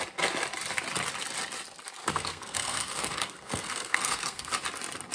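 Baking paper crinkling and rustling in irregular handfuls as gloved hands fold and press it shut around meat, with short pauses between folds.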